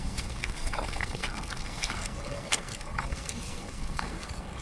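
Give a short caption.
Wind rumbling on the microphone, with small trickles and splashes of seawater and scattered sharp clicks as a hand dips into a shallow pool on the sand and lifts something out.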